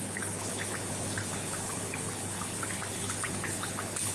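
Khajur dough sweets deep-frying in oil on a low flame: a gentle bubbling with many small, scattered pops and crackles.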